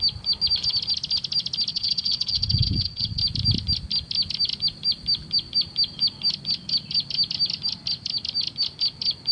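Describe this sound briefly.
Bird call played back as a trapping lure.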